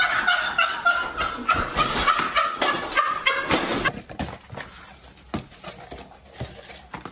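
Shrill, drawn-out shrieking laughter from young men, one long high wail slowly falling in pitch over about four seconds. After that it drops to quieter scattered knocks and clicks.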